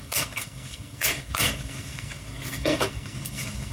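Tarot deck being shuffled by hand: a few soft, irregularly spaced card slaps and flicks, faint against the room.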